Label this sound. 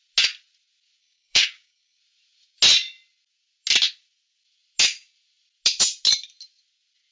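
bottle opening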